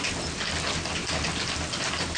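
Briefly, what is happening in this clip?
Steady thunderstorm rain, with many separate drops ticking.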